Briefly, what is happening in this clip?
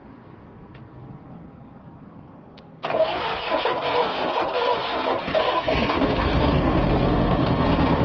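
Chevrolet S-10 pickup engine cold-starting after sitting about a month, on the key alone with no gas pedal.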